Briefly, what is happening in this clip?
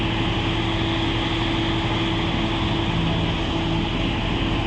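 Loader-mounted Larue snowblower on a Caterpillar wheel loader running hard, its engine and rotor driving a steady rush of snow up the chute into a dump truck, with the truck's diesel alongside.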